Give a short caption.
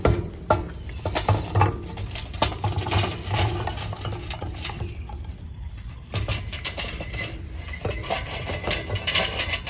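Lit charcoal clattering and clinking as it is tipped out of a metal chimney starter into clay yakitori grills: an irregular patter of many small knocks.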